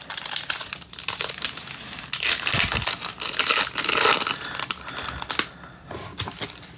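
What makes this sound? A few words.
foil wrapper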